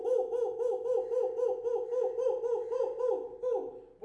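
A man's voice rapidly chanting "who-who-who" in an owl-like hoot, about five syllables a second, each one dipping in pitch.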